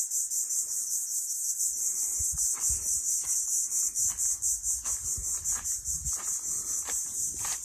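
Insects chirping, such as crickets, in a steady high-pitched pulsing chorus at about five to six pulses a second, with a few low thumps in the middle.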